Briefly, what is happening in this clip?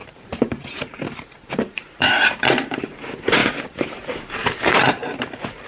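Packing tape being picked at and torn off a cardboard box in irregular ripping and scratching bursts, with the cardboard flaps pulled open.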